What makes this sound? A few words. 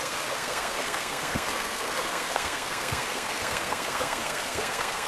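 stream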